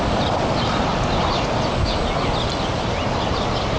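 Outdoor ambience: a steady low rumble with many faint, quick high-pitched chirps over it, and a couple of brief sharp clicks.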